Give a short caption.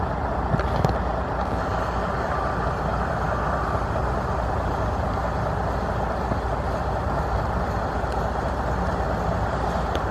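Strong wind buffeting the camera microphone: a steady, dense rumble, heaviest in the low end.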